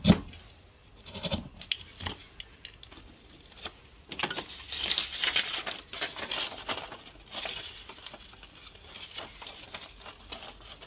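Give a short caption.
Paper pattern sheets being handled on a workbench, rustling and crinkling in irregular bursts, among scattered light clicks and taps of tools and wood.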